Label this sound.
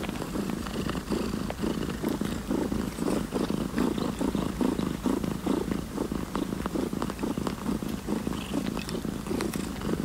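cat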